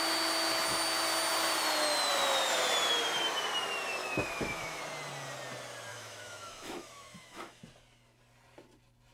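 Router with a straight bit running at full speed, switched off about one and a half seconds in, its whine falling steadily in pitch and fading as the motor winds down over several seconds. A few light knocks come near the end.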